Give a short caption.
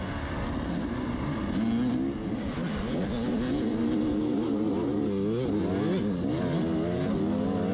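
Dirt bike engine revving hard, its pitch climbing and dropping again and again as the rider works the throttle and gears, over steady wind noise on the helmet camera's microphone.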